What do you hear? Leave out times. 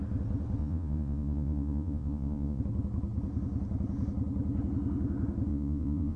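Yamaha Virago XV250's small air-cooled V-twin, fitted with a custom exhaust, running steadily at low revs as the motorcycle slows and comes to a stop.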